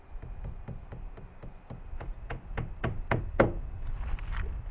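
Hammer driving a nail through bitumen roofing felt into the timber boards of a dog kennel roof: about a dozen quick taps, roughly four a second, getting harder toward the heaviest strike about three and a half seconds in, then a few lighter ones. Wind rumbles on the microphone.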